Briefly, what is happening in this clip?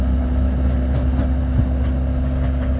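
Cat skid steer loader's diesel engine running steadily as it works a dirt pile.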